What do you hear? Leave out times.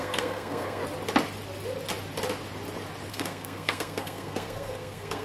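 Husqvarna Automower 310 robotic lawn mower running quietly over grass: a low steady hum with scattered irregular ticks, and a bird calling faintly.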